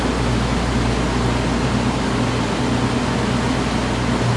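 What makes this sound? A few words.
machine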